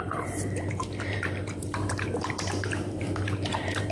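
A small bottle of oily hair mixture being handled: irregular light clicks and soft liquid squishing sounds, over a faint steady low hum.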